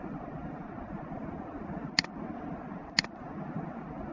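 Two sharp clicks of a computer mouse button, about a second apart, over a steady low hiss of room and microphone noise.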